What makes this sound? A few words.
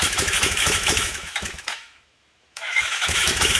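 ATV engine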